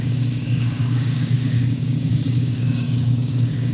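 Pencil drawing one long continuous line on paper: a faint, steady scratching hiss over a low electrical hum.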